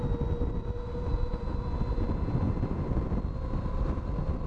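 Wind rushing over the microphone as the NIU XQi3 electric motorcycle accelerates hard toward its 45 mph top speed. A faint high whine from the electric drive rises slowly in pitch underneath.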